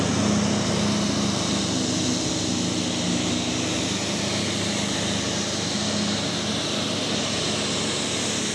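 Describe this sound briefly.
Pulling tractor's engine running flat out while hauling a weight-transfer sled, a dense loud noise.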